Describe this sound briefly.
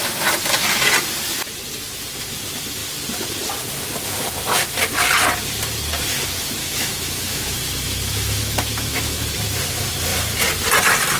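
Steel trowel scraping and spreading wet cement mortar.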